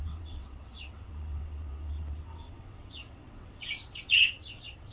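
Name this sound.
budgerigar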